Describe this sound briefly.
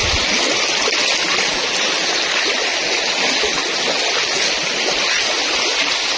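Shallow, fast-flowing rocky river rushing steadily over stones, with a few brief splashes.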